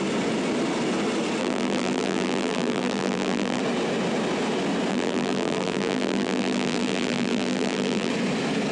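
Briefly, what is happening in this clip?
Freight train of flat wagons rolling past at speed, a loud steady rolling noise from wheels on rails.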